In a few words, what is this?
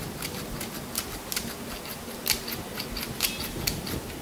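scissors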